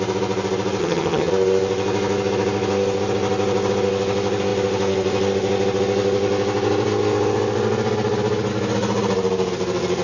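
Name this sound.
racing car engine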